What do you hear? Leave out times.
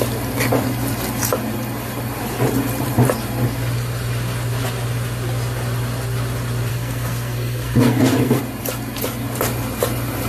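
Kitchen clatter of a metal ladle, pots and bowls: scattered clinks and knocks over a steady low hum.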